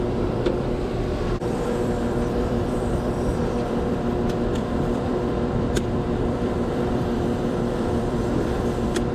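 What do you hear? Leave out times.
Outdoor air-conditioning condenser running steadily, its compressor and condenser fan giving a constant hum with a few steady tones, together with a fan blowing on the microphone. It is kind of loud. A few light clicks come from brass fittings being handled.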